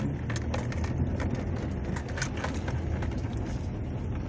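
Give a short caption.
A car driving on a dirt road, heard from inside the cabin: a steady low rumble of engine and tyres, with frequent small clicks and knocks as it goes over the rough surface.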